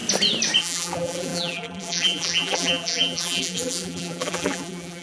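A bird calling in quick runs of short chirps mixed with falling whistled notes, about three notes a second: one run at the start and another from about two seconds in. Light clicks and rustles come from hands handling paper labels and twine-wrapped crackers.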